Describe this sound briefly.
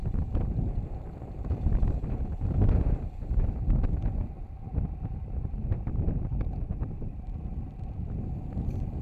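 Wind buffeting the microphone of a camera riding on a fast road-bicycle descent.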